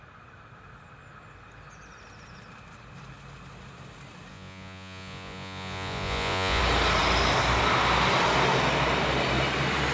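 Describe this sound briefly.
Diesel multiple unit approaching and passing close by.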